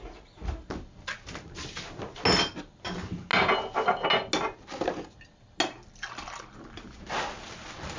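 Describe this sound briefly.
Tableware being handled on a table.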